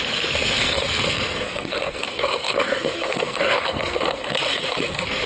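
Hurried footsteps on a concrete floor with gear clattering, heard as a run of irregular knocks over a rustling hiss of movement.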